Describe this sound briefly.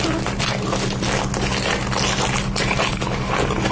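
Close-miked pizza eating.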